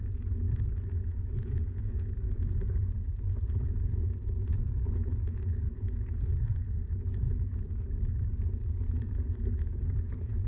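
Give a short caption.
Bicycle's knobby tyres rolling steadily along a dirt trail, a continuous low rumble with faint scattered ticks of grit and twigs under the tread, heavy with wind buffeting the handlebar camera's microphone.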